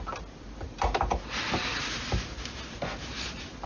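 Small clicks and a faint scrape of flat pliers and a tensioned steel spring as the spring is worked off its hook on a Cricut Maker's roller assembly, with the sharpest click about a second in.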